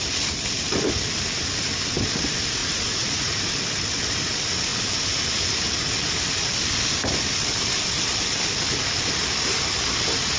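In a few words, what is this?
frying food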